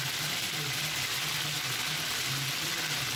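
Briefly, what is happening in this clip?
Chicken pieces shallow-frying in hot oil in an enamelled cast-iron pot: a steady, even sizzle.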